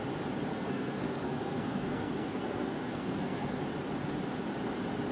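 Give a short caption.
Steady cabin noise of a Boeing 737-700 in flight: the drone of its CFM56-7B turbofans and the rush of air over the fuselage, with a faint high whine that drifts slightly in pitch. The aircraft is low on its descent to land.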